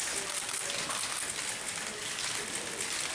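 Many camera shutters clicking irregularly and rapidly over the low murmur of a crowd.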